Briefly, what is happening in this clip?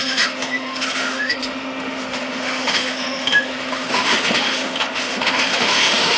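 Hyundai tracked excavator's diesel engine running with a steady hum, while its bucket scrapes and knocks and dirt and stones clatter into a truck bed.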